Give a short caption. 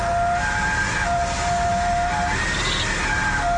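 Cessna 182 engine and propeller running steadily at low power, heard inside the cabin.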